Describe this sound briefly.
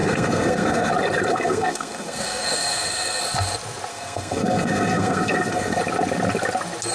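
Scuba diver breathing through a regulator underwater.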